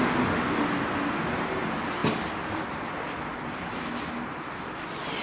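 Rushing vehicle noise with a faint engine tone, loudest at the start and fading away. A single click comes about two seconds in.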